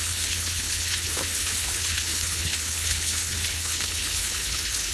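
Meat sizzling on a tabletop yakiniku grill pan: a steady, even hiss with a few faint ticks.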